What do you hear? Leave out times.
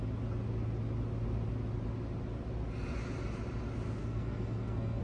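Inside a Sotetsu 8000 series train car: a steady low hum over an even rumble.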